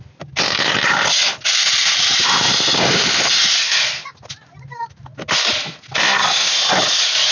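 Rotary hammer drill boring into a masonry wall, running in long bursts with a brief pause near the middle, drilling an anchor hole for a window grille.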